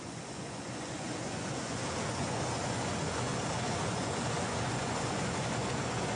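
Walk-in cooler condensing unit running steadily: compressor and spinning condenser fan. The compressor is pumping down during a defrost cycle, drawing the R-404A refrigerant out of the evaporator coils while the liquid-line solenoid is closed and the suction pressure falls.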